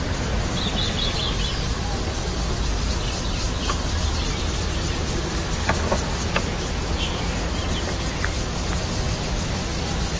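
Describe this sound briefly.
Steady outdoor background noise with faint insect chirring, a few short bird chirps and a few light clicks.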